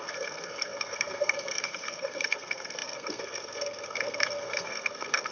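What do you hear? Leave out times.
Underwater sound picked up by a scuba diver's camera.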